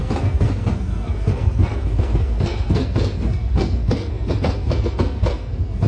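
Loud, fast drumming with a heavy bass underneath, mixed with the noise of a large crowd.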